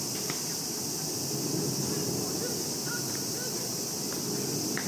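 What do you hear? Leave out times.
Cicadas ringing in a steady, high-pitched chorus, with a low steady rumble underneath and a few faint ticks.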